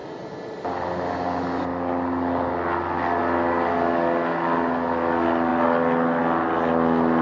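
Airbus A319 jet engines running at idle as the airliner taxis onto the runway: a steady engine drone with several held tones, stepping louder about half a second in.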